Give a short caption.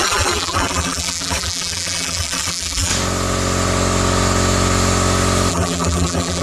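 Thermal Dynamics plasma cutter cutting through the steel bottom plate of a skid steer bucket.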